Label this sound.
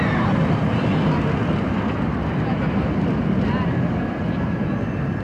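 roller coaster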